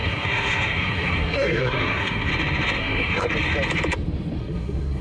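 Railroad radio transmission over a scanner: a hissing, static-filled channel with a faint crew voice calling a signal. The hiss cuts off suddenly about three and a half seconds in, and a new transmission with a voice opens near the end.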